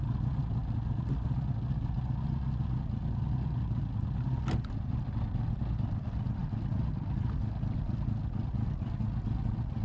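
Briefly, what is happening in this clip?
Bass boat's outboard motor running at speed across the water, with a rushing hiss over the engine note.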